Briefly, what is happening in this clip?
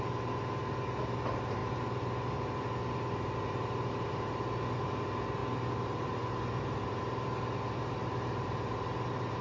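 Steady hum of shop machinery running, with a constant high whine over a low drone.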